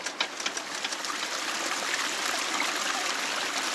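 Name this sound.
automaton, running water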